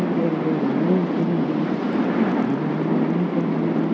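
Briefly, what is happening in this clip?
Motorcycle engine running on the move.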